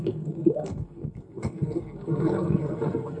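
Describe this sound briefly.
Ambient riding noise on a Brompton Electric folding bike: a steady hum with a rushing wash of wind and road noise, broken by a few sharp clicks and rattles.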